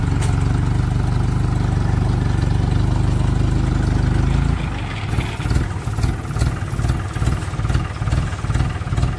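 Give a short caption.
Engine of a small tracked rice-hauling tractor, loaded with sacks of rice, working hard as it climbs a steep dirt ramp. It runs heavy and steady.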